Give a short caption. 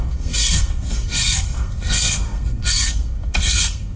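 Nicholson slim taper triangle file rasping in about eight even back-and-forth strokes across the steel saw blade of a Victorinox Hiker pocket knife, cutting a new saw tooth.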